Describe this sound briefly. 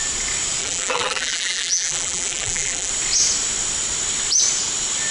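Outdoor nature ambience.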